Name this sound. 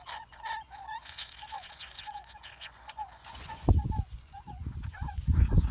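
bird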